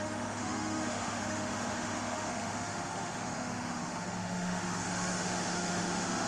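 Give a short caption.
Komatsu hydraulic excavator's diesel engine running steadily under digging load, its note shifting a few times as the boom and bucket work.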